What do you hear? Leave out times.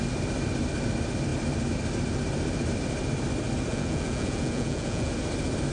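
CP class 1400 diesel locomotive's English Electric engine running steadily.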